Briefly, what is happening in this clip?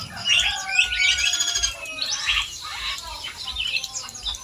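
Several small aviary birds chirping and calling at once, with quick overlapping chirps and trills throughout.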